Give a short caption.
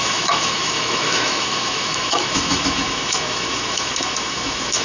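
Light metal-on-metal clicks and taps, about ten of them, irregular, the two loudest close together early on, as steel dowel pins, a steel bar and a measuring gauge are set into a milled dovetail on a workpiece held in a milling-machine vise. A faint steady hum runs underneath.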